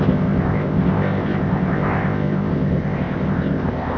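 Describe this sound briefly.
Boeing 737-900ER's CFM56-7B jet engines at climb-out thrust as the airliner passes overhead and flies away.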